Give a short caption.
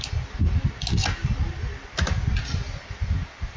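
Computer keyboard clicks.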